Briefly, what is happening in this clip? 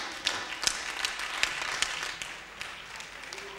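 Applause from part of a council chamber.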